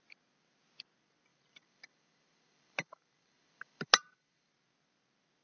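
Small clicks and taps from a plastic water bottle being drunk from and set down: a few faint ticks, then a cluster of louder knocks about two and a half to three and a half seconds in, the last the loudest.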